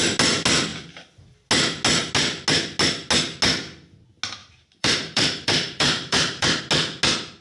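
Light hammer taps on a steel gudgeon pin used as a drift, pressing a ball bearing into its seat in a ceiling fan's rotor plate. The sharp metal-on-metal taps ring briefly and come in three quick runs of about four a second, with a single tap between the second and third run.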